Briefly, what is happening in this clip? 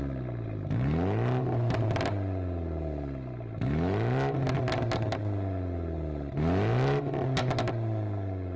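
BMW G20 320i's B48 2.0-litre turbocharged four-cylinder breathing through a catless Fi valved exhaust, revved in repeated blips that each rise sharply and fall back.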